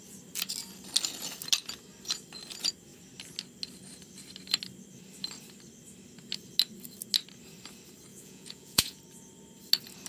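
Irregular sharp clinks and taps of hard white stone blocks knocking against one another as they are handled, about a dozen clear ones spread through, over a low steady hum.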